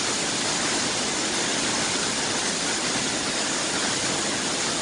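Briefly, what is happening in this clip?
Heavy flow of water rushing and churning down a concrete dam spillway chute.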